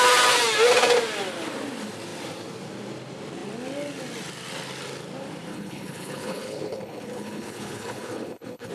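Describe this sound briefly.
A procession of motorcycles riding past one after another, engines running steadily.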